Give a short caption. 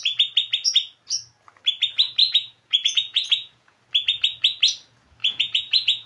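Songbirds in an aviary chattering.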